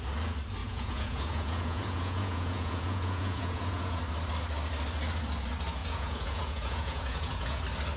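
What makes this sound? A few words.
race car engine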